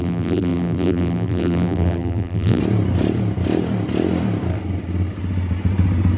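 Pit bike's single-cylinder engine running and being revved in quick throttle blips, about two a second, in two short runs, then settling back to a steady idle.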